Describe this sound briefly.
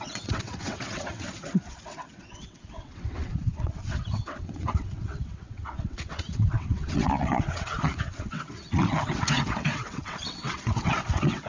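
Several German Pinschers vocalizing as they play-fight and chase one another, in short repeated bouts of dog noises mixed with scuffling.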